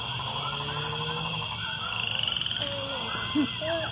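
Small animals calling outdoors: many short, repeated chirps and croaks with a fast trill, over a faint low hum.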